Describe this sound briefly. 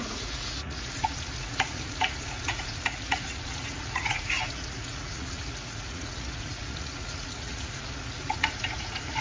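Condensed milk sizzling steadily in hot oil in a frying pan. Over it come short bouts of a metal spoon scraping and clinking, from stirring the pan and scraping milk out of the can.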